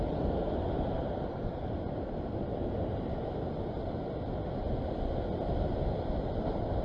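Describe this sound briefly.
Ocean surf washing and breaking steadily against a rocky shore, with wind buffeting the microphone.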